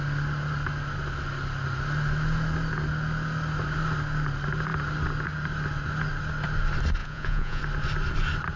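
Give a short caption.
Side-by-side UTV engine running steadily under way on a dirt trail, its pitch rising and falling with the throttle, over a constant high whine. A few sharp knocks and rattles come late on.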